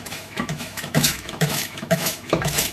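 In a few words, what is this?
spray bottle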